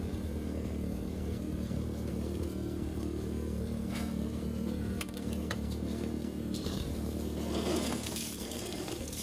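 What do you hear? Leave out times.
Small gas engine of a water pump running steadily, feeding a highbanker sluice, with water rushing over the sluice mats.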